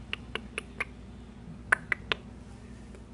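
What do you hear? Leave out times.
Cockatiel's beak pecking at a wooden perch strewn with seed.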